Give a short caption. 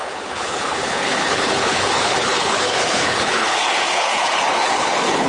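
Freightliner intermodal container train passing at speed.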